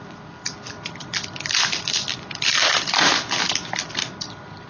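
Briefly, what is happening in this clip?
Foil wrappers of Bowman Chrome baseball card packs being torn open and crinkled by gloved hands, in irregular bursts of rustling with short quieter gaps between.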